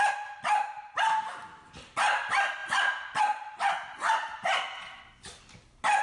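Small white fluffy dog barking: a quick series of short, high-pitched yaps, roughly two a second, with a brief pause about two-thirds of the way through.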